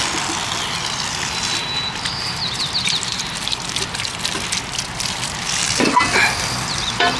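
Water running from a campsite spigot, splashing over hands and onto the ground, with a few sharp knocks near the end.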